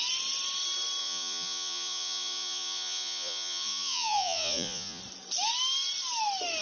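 Small electric angle grinder with a thin disc switched on, whining up to speed and running steadily for about four seconds while trimming a piece of fibre insulating board, then winding down. It is started again twice more in short bursts, each spinning up and falling away.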